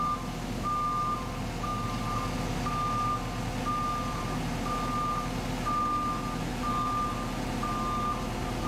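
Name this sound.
backup alarm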